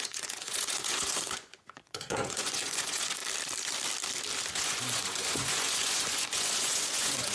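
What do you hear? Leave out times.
Plastic mailer bag and the clear plastic wrap inside it crinkling as they are handled and pulled open.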